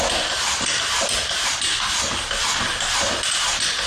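Bicycle floor pump worked by hand, about two strokes a second, each stroke a short hiss of air, inflating a newly fitted inner tube in a dirt jump bike's front tyre.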